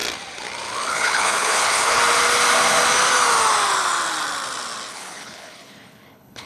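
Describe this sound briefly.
Cordless drill boring two pilot holes into a pine board with a small twist bit.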